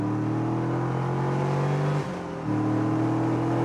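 TVR's V8 engine accelerating hard, its revs climbing steadily in one gear. About two seconds in the sound dips briefly for a manual upshift, then the revs climb again from a lower pitch in the next gear.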